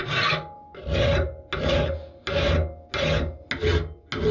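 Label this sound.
metal file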